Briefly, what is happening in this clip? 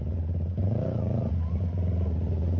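Yamaha YZF-R25 parallel-twin engine through a Tiger aftermarket exhaust, revving as the bike accelerates.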